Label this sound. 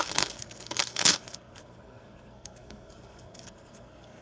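card pack wrapper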